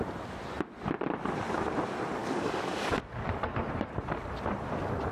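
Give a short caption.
Fireworks shells bursting over the sea: a scattering of sharp bangs.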